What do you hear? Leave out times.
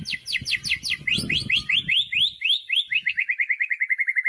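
White-rumped shama (murai batu) singing loud 'kretekan': long rattling phrases of fast repeated notes that slide down in pitch, three of them with short pauses between.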